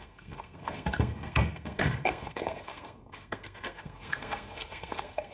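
Cardboard box and packaging being opened and handled by hand: irregular knocks, taps and scrapes, with a cluster of louder knocks about one and a half seconds in.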